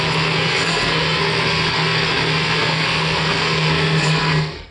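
NutriBullet blender motor running steadily with a low hum, blending a batter of banana, nuts and almond milk. It stops abruptly near the end.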